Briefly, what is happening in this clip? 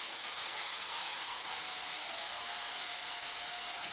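Electric diamond core drill on a rig stand running under load as its core bit cuts into a concrete floor: a loud, steady whirring hiss over a motor hum whose pitch sags slightly a few times.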